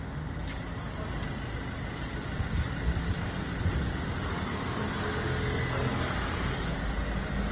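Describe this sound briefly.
A motor vehicle's engine running close by amid steady street traffic noise.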